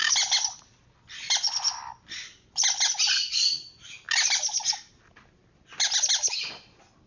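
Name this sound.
parrot chicks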